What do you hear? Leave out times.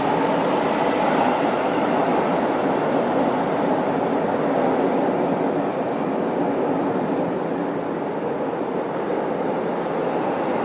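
São Paulo Metro train pulling out of an underground station and speeding past.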